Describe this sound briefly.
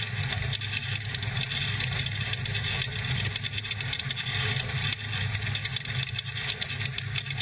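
Ford off-road race truck running at speed over a dirt course, heard from inside the cab: a steady engine drone mixed with constant rattling and clatter from the chassis over the rough ground.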